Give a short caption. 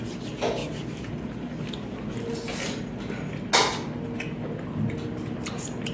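A metal fork clinking and scraping against a bowl in short, scattered taps.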